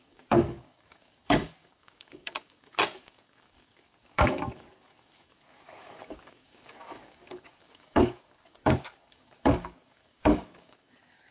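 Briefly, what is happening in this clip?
Firewood being chopped by hand.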